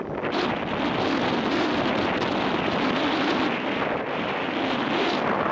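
Wind rushing and buffeting over the microphone of a motorcycle-mounted camera while riding at road speed, in gusts, loudest near the end.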